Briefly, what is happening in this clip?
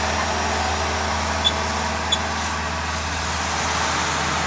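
Bobcat S450 skid steer loader's diesel engine working under load as its bucket is pushed into a soil pile.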